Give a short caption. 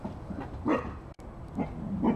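Rhodesian Ridgeback barking.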